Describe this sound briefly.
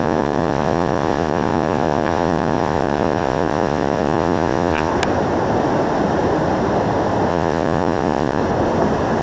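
Whitewater rushing steadily over the four-foot ledge drop of a Class III river rapid, a constant, even noise.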